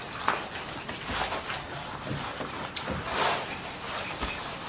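Wet rag scrubbing a bare wooden log wall: faint swishing strokes, roughly one a second, working wallpaper remnants loose.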